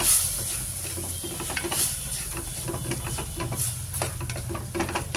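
Wooden spatula stirring and scraping an onion-tomato masala with ginger-garlic paste around an aluminium pressure cooker, in repeated strokes over a steady frying sizzle. The paste is being sautéed until its raw smell goes.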